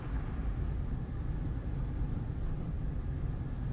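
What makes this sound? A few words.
car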